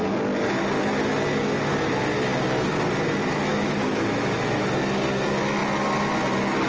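Several vintage flat-track motorcycle engines running together at the start line, a steady loud drone of overlapping engine notes that drift a little in pitch.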